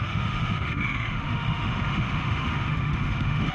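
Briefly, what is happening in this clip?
Traxxas 1/10-scale RC car's electric motor and drivetrain whining at speed, the pitch rising and falling several times as the car speeds up and slows, over a steady low rumble.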